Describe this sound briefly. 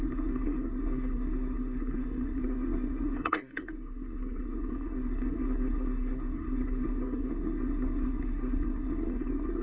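Boat engine running steadily, a constant drone with a low hum under it.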